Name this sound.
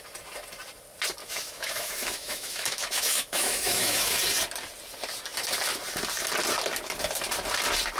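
package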